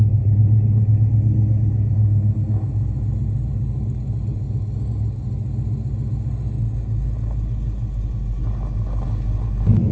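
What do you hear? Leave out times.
1968 Dodge Dart's engine running with a steady low rumble.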